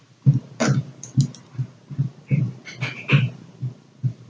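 Small metal clicks of a hoop earring being handled and fastened, over a soft rhythmic pulsing about two to three times a second.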